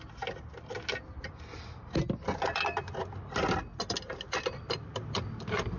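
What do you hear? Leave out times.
Small metal parts clinking and clattering as cell-tower antenna connectors and hardware are handled and taken apart, with some pieces ringing briefly.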